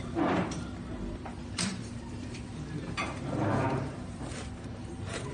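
A knife and fork cutting into a crusty baked bread dome: a few short scraping crunches and sharp clicks of metal cutlery, the sharpest about one and a half seconds in, over a steady low hum.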